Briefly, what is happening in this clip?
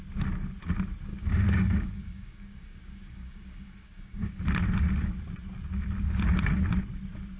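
Volvo XC60 crawling over a rocky 4x4 trail, heard from a bumper-mounted camera: a steady low rumble with wind on the microphone, and loud knocks and jolts as the tyres roll over and drop off rocks.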